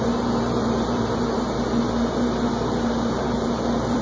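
Steady background hum and hiss with a low tone that drops out briefly now and then; no stylus taps stand out.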